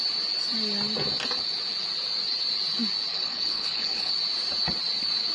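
Night insects keeping up a steady high-pitched chirring drone, with a sharp click about one and a half seconds in and a fainter click near the end.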